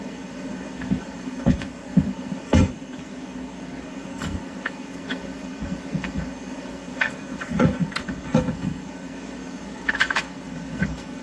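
Metal front differential skid plate knocking and clinking against a Jeep Wrangler's front differential and axle as it is wiggled into place, in scattered knocks, the loudest about two and a half seconds in and again past the middle. A steady low hum runs underneath.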